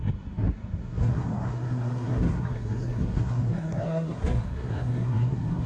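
Passenger speedboat's engine running steadily at speed, a constant low hum heard from inside the boat's cabin.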